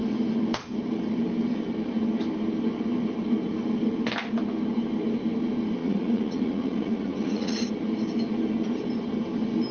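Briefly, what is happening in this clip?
Blacksmith's hammer striking on the anvil.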